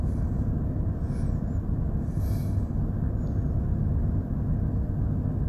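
Steady low machinery rumble with a hum, running at an even level throughout.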